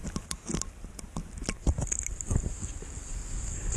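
Scattered sharp clicks and crunches, the loudest a pair just under two seconds in, over wind rumbling on the microphone; a faint steady high hiss sets in about halfway.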